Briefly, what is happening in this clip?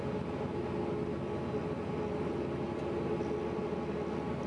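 Steady hum and rush of an airliner cabin during deicing, with a few steady droning tones and no sudden events.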